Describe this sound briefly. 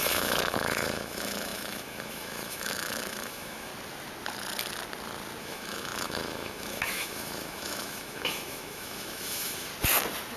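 Young gray tabby domestic shorthair kitten purring steadily close to the microphone.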